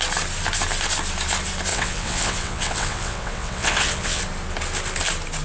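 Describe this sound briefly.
Paper banknotes rustling and crackling as a wad is counted by hand, a steady run of quick flicks as each note is peeled off.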